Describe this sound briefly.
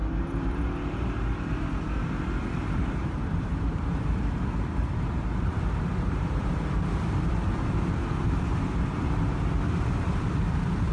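Lincoln Navigator's 5.4-litre DOHC 32-valve V8 accelerating under throttle, heard from inside the cabin. The engine note climbs in pitch as it pulls through the gears, and tyre and wind noise build as the speed rises.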